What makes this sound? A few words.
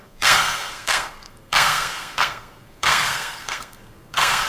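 hand clap sample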